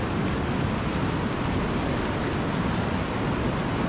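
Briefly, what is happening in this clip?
Whitewater rapids rushing loudly and steadily around a kayak running through them, heard up close from the boat.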